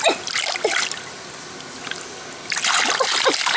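Hands splashing and scooping water in a shallow muddy pool: a scatter of short splashes and plops that turn busier and more frequent for the last second or so.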